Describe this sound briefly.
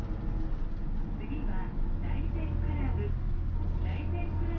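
Hino Poncho community bus's diesel engine and road noise heard from inside the cabin as the bus drives along.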